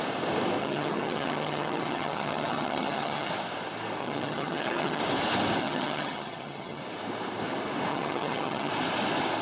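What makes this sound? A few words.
ocean waves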